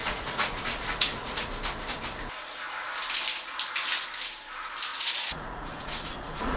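Shower water spraying and splashing as hair is washed and rinsed under a handheld shower head, with dripping. The sound changes abruptly about a third of the way in and again near the end.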